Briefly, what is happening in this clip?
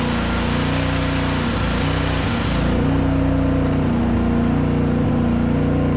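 Honda GCV190 single-cylinder four-stroke engine on a pressure washer being pull-started on choke.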